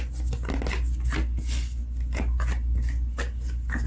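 Tarot cards being handled and laid down on a cloth-covered table: scattered soft taps and slides of card stock over a steady low hum.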